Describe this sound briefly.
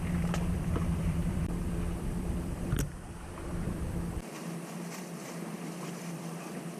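A boat engine drones steadily out on the river under a low rumble of wind on the microphone.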